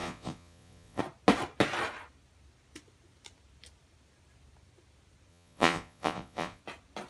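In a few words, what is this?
cat scratching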